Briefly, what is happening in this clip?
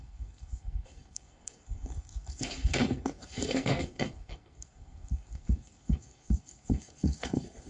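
Knife cutting raw lamb on a wooden block: scattered light taps and scrapes.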